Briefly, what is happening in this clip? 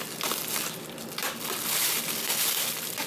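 Thin plastic bag crinkling as it is handled and a rubber band is stretched around it, with a handful of sharp crackles.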